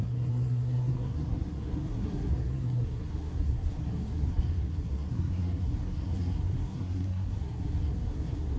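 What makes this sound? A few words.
bus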